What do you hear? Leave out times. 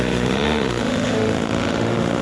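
Dirt bike engine running close by.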